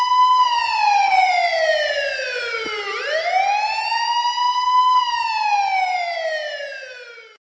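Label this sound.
siren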